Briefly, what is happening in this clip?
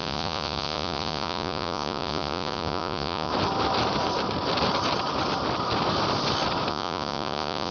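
Yamaha RX King's two-stroke single-cylinder engine running under way, with heavy wind rush on the microphone.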